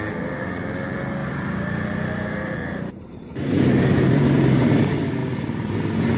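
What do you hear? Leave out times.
Two-stroke motorcycle engines running, their pitch rising and falling with the throttle.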